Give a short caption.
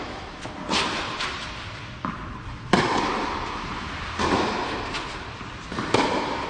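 Tennis rally.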